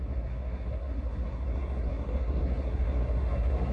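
West Coast Railways Class 57 diesel locomotive 57314, with its EMD two-stroke V12 engine, running as it draws slowly along the platform at the head of a train. It is a deep rumble that grows steadily louder as the locomotive comes nearer.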